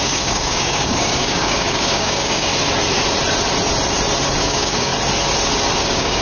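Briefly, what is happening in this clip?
Steady mechanical running noise of a CNC machine and workshop machinery, a constant hum with a few steady tones.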